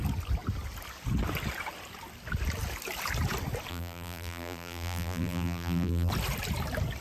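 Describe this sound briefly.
Small fjord waves lapping and splashing against shoreline rocks.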